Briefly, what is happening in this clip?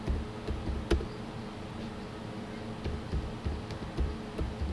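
Computer keyboard keys tapped in short, irregular runs of clicks, over a steady low hum.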